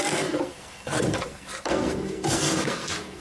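Cardboard box flaps rubbing and a hard plastic carrying case scraping against the cardboard as it is pulled out of the box: a continuous scrape for about a second, then a few shorter scraping bursts.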